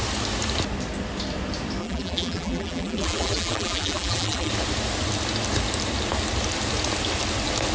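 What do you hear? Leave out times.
Curry-leaf and onion pakodi deep-frying in hot oil: a steady sizzle with many small crackles and pops.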